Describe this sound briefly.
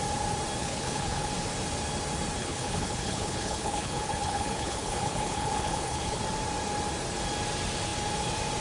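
Robotic car-body paint booth: a steady hiss of spray and rushing air.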